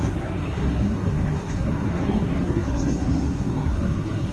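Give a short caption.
Open-air ambience over tropical forest: a steady low rumble with faint, short bird chirps scattered through it.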